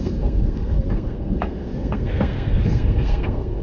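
Steady low rumble of a small boat at sea, with wind buffeting the microphone. A few light clicks and taps come through irregularly.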